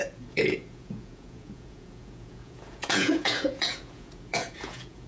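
A woman burping and coughing in short bursts after swallowing pills with a soft drink: two bursts near the start, then a quicker run of them over the last three seconds.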